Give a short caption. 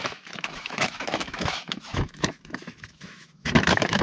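Plastic food packaging crinkling and crackling as it is handled and opened.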